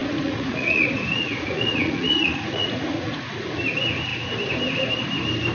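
A small bird chirping in two quick trilled runs of rapid repeated notes, the second starting a little after the middle.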